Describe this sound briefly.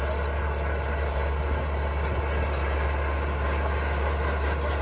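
Mini bulldozer at work: its engine runs steadily with a strong low drone, under a high, whining tone that slowly rises and falls.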